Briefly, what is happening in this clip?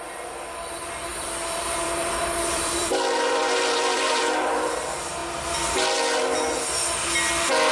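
A CSX freight train approaching, its rumble slowly building.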